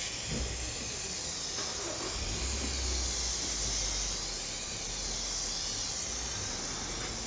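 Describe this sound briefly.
Aerosol can of spray adhesive spraying: first a string of short bursts.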